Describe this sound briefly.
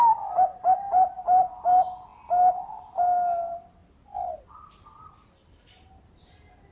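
Bangkok-type zebra dove (perkutut) cooing.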